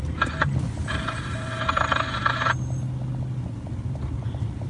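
Car being driven, its engine and road noise a steady low drone heard from inside the cabin.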